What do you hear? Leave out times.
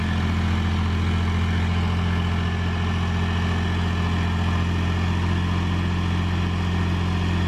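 Mahindra 3525 tractor's diesel engine running steadily while the tractor drags a box blade through loose dirt.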